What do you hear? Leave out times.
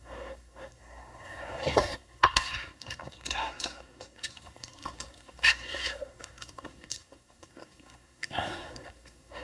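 A person chewing a mouthful of bibimbap with crunchy seasoned aged cucumber (nogak muchim): irregular crisp crunches, louder bursts now and then.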